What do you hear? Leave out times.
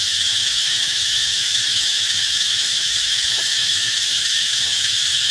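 Steady, high insect chorus.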